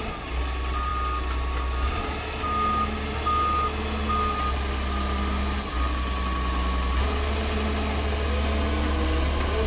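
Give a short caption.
Doosan wheeled excavator's diesel engine running steadily under load as the machine digs and drives.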